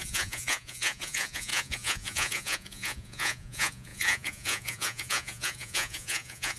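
Pepper mill being twisted to grind black pepper: a rapid, even series of clicks, several a second, that stops shortly before the end.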